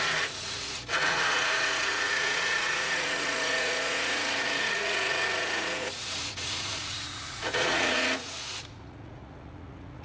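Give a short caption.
Power drill boring through the Jeep Wrangler JK's sheet-metal body, opening a 3/8-inch guide hole out to 1/2 inch for a rivet nut. It runs in bursts with a couple of short stops.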